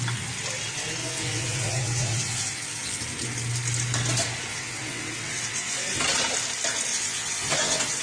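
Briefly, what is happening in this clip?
Dishes being washed by hand in a kitchen sink.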